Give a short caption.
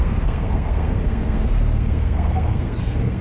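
Kittens mewing faintly, a few short squeaky calls.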